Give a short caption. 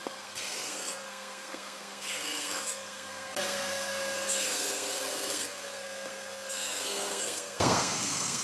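Table saw running.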